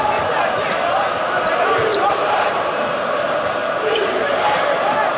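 Basketball arena crowd noise during live play: a steady mass of spectator voices, with a basketball dribbling on the hardwood court and scattered short ticks from the game.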